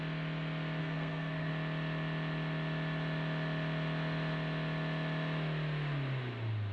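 Mahindra Scorpio S4's turbodiesel engine free-revved with the vehicle standing, held steady near 5,000 rpm during a test for the boost-pressure fault code P0234. Near the end the throttle is released and the revs fall away toward idle.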